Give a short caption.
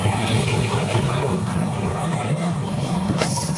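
Single-engine light airplane's piston engine and propeller running steadily at high power, a continuous low drone, heard from inside the cockpit during the runway roll.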